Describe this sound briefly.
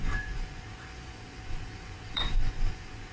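A small handheld egg strainer clinking against a small ceramic bowl as an egg is tipped in from it.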